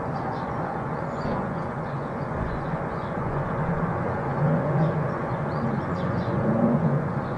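A1 Pacific steam locomotive Tornado working at a distance, a steady low rumble that swells in the second half. Small birds chirp faintly over it.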